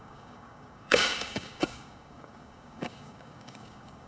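A heavy Aranyik cane machete chopping a short upright piece of firewood on a stump block: one loud, sharp crack about a second in as the blade drives through. A few lighter knocks follow, likely the split pieces falling, with another knock about three seconds in.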